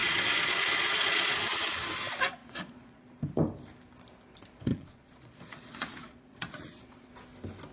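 Cordless drill boring out the head of a rivet in a sheet-metal blower housing, running steadily and stopping about two seconds in. Then a handful of separate knocks and clicks, the loudest about three and a half seconds in.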